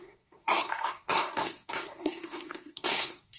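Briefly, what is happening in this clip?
Witch hazel poured from a plastic bottle into a plastic squeeze wash bottle, a faint trickle.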